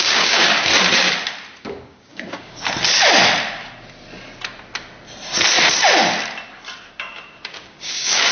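Pneumatic air ratchet spinning out idler pulley bolts in four bursts, each winding down with a falling whine as the trigger is released, with small clicks between bursts.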